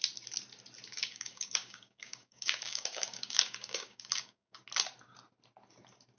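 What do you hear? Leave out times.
Small candy wrapper crinkling as it is worked open by hand, in several bouts of crackling with short pauses between.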